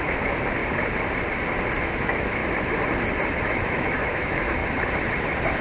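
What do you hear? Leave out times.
Heavy storm rain falling steadily, an even hiss with no let-up.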